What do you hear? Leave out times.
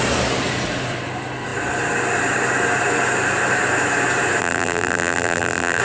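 Tormach CNC lathe running a facing cut at full feed, the chuck spinning and flood coolant spraying against the guard window: a steady machine hum with a hiss.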